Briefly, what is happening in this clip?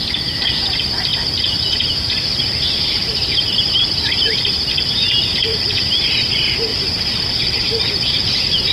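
A steady high-pitched insect drone with many short bird chirps and calls scattered over it.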